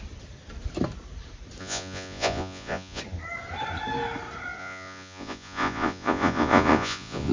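A rooster crows once, one long call about halfway through, among scattered sharp knocks and taps from hand carpentry on wooden poles and planks, with a cluster of knocks near the end.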